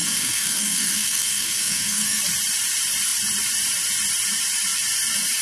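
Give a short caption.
A tap running steadily, the stream splashing over a brass photoetch fret held in gloved fingers as Brasso residue is rinsed off it.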